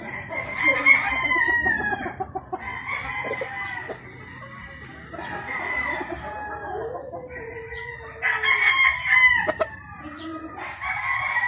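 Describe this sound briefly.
Gamecock roosters crowing, one crow after another with short gaps between them.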